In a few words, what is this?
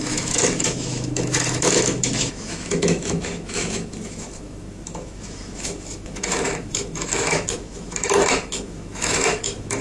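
wood abrading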